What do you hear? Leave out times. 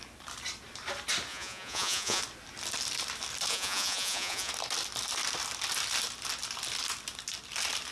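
Clear plastic bag crinkling and rustling as a plastic-wrapped laptop cover is handled, with a few sharper crackles.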